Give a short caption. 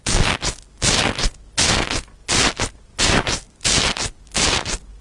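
Slime being worked by hand: soft, quiet squishing as pink slime is pressed and kneaded.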